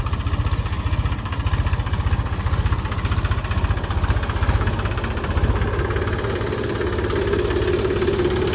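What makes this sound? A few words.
tractor engine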